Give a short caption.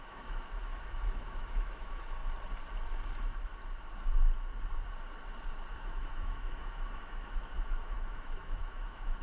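Fast river water rushing over rocks in a steady, even hiss, with a low rumble underneath that rises and falls.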